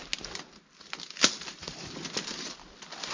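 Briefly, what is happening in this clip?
Dry leaves and undergrowth crackling and rustling underfoot while someone makes his way down a forest slope.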